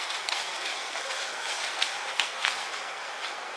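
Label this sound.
ambience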